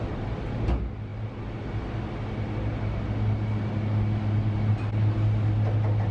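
Steady low mechanical hum of the Ngong Ping 360 cable car's machinery, heard from inside a gondola, with one sharp knock about half a second in.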